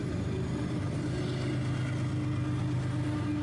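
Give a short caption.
Steady low rumble and drone of a passing CSX double-stack intermodal train mixed with the running engine of the car it is heard from.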